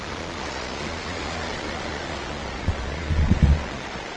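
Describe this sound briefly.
Steady wash of sea surf breaking at the foot of high coastal cliffs.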